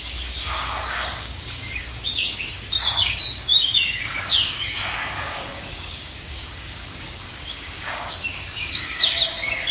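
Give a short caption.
Birds calling.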